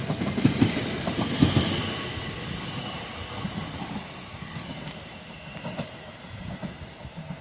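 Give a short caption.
Electric multiple unit passing through the station at speed. A rumble builds as it approaches.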